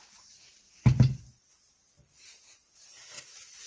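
Heavy cast hub with a bolted-on aluminium adapter plate turned over and set down on a workbench: one short, heavy knock about a second in. Faint handling scrapes and a small click follow.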